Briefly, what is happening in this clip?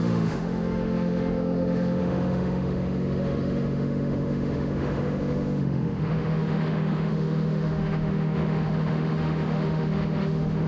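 Honda Grom's small single-cylinder engine pulling away and accelerating through the gears.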